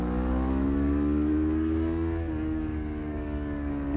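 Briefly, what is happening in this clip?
1993 Suzuki GS500E's air-cooled parallel-twin engine through a Takkoni slip-on exhaust with dB-killer, heard from on the bike while riding.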